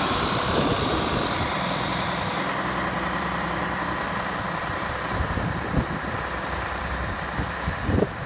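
John Deere 4440 tractor's six-cylinder turbocharged diesel idling steadily, with a few short low bumps in the second half.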